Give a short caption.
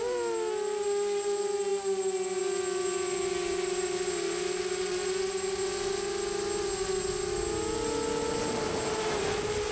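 Electric motors and propellers of a small multirotor drone whining.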